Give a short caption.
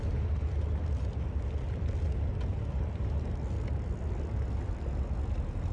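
Steady low rumble of wind on the microphone and tyres rolling on the road while riding a bicycle.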